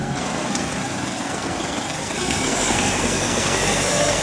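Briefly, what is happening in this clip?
Road vehicles at a railway level crossing: cars and a small truck idling.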